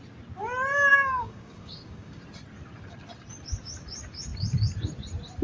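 A tabby cat meows once, about half a second in: a single call that rises and falls in pitch. Later a fast run of faint high chirps, about six a second, goes on to the end, and two short low sounds come near the end.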